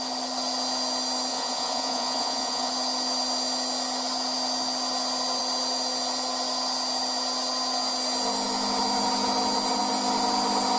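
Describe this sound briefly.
CNC router spindle running with a steady whine while a small end mill cuts a round pocket into aluminium plate.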